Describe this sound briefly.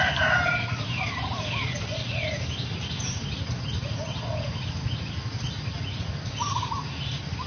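Domestic fowl calling: many short clucking calls.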